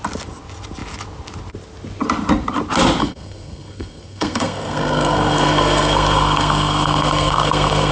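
Philips Senseo coffee pod machine brewing: a few clicks, one sharp and loud about three seconds in, then about halfway through the pump starts up with a steady hum and a fine rattle as coffee pours into the glass.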